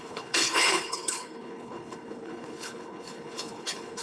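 Kitchen utensils knocking against a cast iron skillet: two sharp clinks close together a little after half a second in, then light scraping as a spatula spreads brown sugar through melted butter in the pan.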